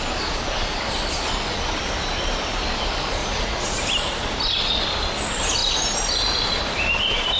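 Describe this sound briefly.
A rocky forest stream running over stones in a steady rush.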